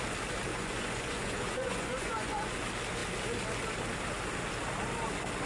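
Maruti Suzuki Baleno's engine running at low revs as the car crawls over rocks through a shallow stream, with a steady rush of stream water. Faint voices come through briefly about one and a half seconds in.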